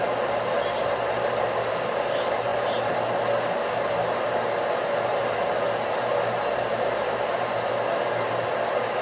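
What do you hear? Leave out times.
Steady background hum and hiss with no change, with a few faint, scattered high ticks.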